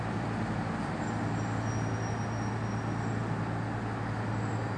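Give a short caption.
Heavy-haulage trucks' diesel engines idling in a road tunnel.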